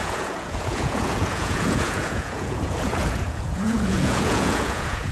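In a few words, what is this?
sea waves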